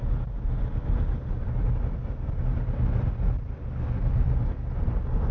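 Cabin noise of a moving Volkswagen Jetta TDI: the four-cylinder turbodiesel pulling steadily, mixed with a deep, steady road rumble. The car is being driven to burn off soot in the diesel particulate filter.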